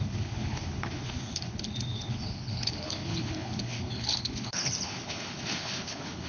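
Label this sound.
clicks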